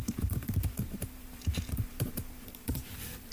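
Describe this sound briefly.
Typing on a computer keyboard: a run of irregular keystroke clicks as a short shell command is typed, over a faint steady hum.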